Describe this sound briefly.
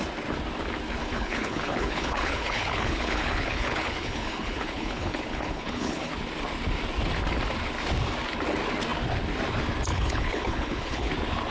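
Wind buffeting the microphone over mountain bike tyres rolling on a loose gravel dirt road, with scattered clicks and rattles from stones and the bike.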